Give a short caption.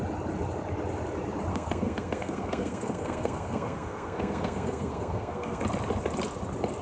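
Inside a semi-truck cab at highway speed: a steady drone of engine and road noise, with scattered light rattles and clicks from the cab.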